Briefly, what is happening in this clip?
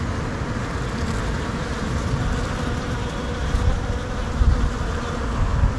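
Many honeybees buzzing around a flowering bush as they forage, a steady hum.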